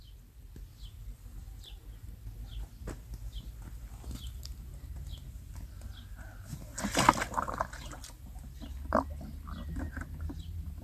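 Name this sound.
footsteps, bird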